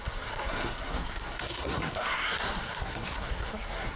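Wind buffeting the microphone while choppy waves slap and splash against the hull of a small pack canoe running with the waves. A brief pitched sound about halfway through.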